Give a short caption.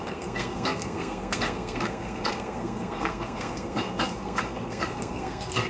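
Three cats eating from ceramic bowls.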